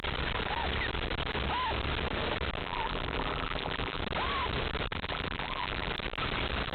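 Mallard ducklings cheeping: short calls that rise and fall, about one a second, over a steady background hiss.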